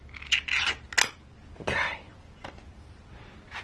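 Ring-pull lid of a small metal cat-food can being popped and peeled off: a few sharp snaps and a short scraping tear in the first second and a half.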